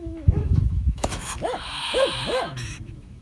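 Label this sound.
polecat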